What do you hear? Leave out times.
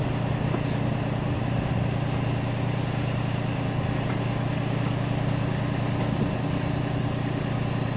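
Train hauled by Class 14 diesel-hydraulic locomotive D9520, heard from an open carriage window while under way: a steady rumble of wheels on rail and rushing air.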